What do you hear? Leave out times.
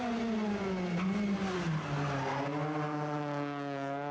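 Rally car engine revving hard on a tight course.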